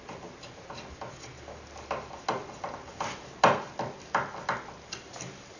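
Metal door latch plate being fitted into a timber door frame by hand: a run of irregular clicks and light knocks, roughly two a second, loudest near the middle.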